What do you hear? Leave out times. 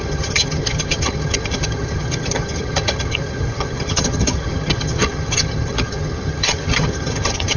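Broth simmering in a paella pan, with scattered sharp metal clicks of tongs against the pan as the cooked seafood is lifted out, over a steady low hum.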